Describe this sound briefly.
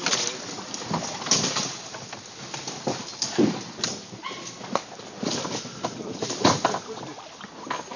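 Paddling a canoe.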